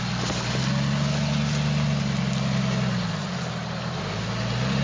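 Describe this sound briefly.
Jeep Cherokee XJ engine running under load as the lifted 4x4 crawls off-road through brush, its revs rising and falling several times with the throttle.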